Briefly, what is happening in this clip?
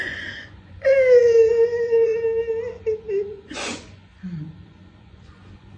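A woman crying: sniffs.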